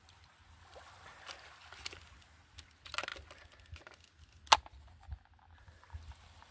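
Small waves lapping gently in the shallows of a sandy beach, with a low rumble of wind on the microphone. Scattered clicks and knocks, the sharpest about four and a half seconds in.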